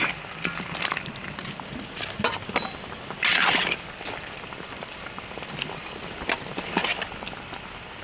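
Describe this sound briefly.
Metal ladle clinking and scraping against a stainless steel bowl while braised pork legs are ladled in.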